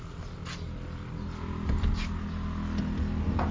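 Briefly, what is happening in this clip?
A motor vehicle's engine running steadily.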